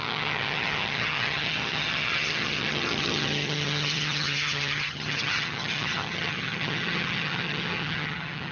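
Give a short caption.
A P-51 Mustang's Merlin V-12 engine running at take-off power during the take-off roll, a deep engine drone with propeller roar that grows louder as the plane approaches.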